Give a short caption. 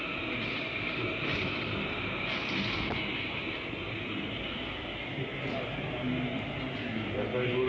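Indistinct voices of people talking in the street over a steady hiss of street noise.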